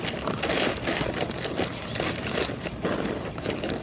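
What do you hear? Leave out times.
Gloved hands rummaging through soil in a potato grow bag: irregular rustling, crinkling and scraping of the bag and dirt as potatoes are dug out.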